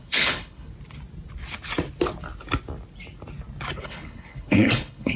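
Baseball trading cards being handled and sorted: a few short, scattered rustles and taps, the loudest a brief louder one about four and a half seconds in.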